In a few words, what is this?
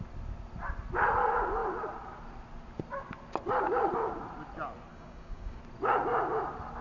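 cricket bat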